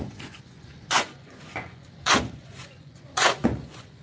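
Hand demolition of brick masonry: sharp knocks of hammers striking brick walls, about one a second, with a deeper thud a little past three seconds in.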